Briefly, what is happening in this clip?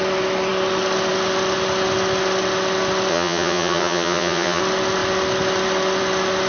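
Proton Satria Neo's electric radiator cooling fan running steadily, a rush of air with a steady hum.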